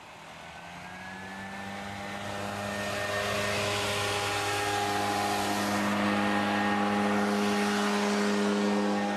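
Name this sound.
drone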